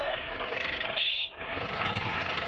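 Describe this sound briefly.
Motorcycle engine running at low speed, heard through heavy wind and rain buffeting a helmet-mounted camera's microphone as a loud, rattling rumble.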